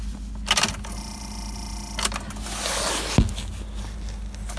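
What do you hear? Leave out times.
Irregular light clicks and rattles from car keys being handled at the ignition.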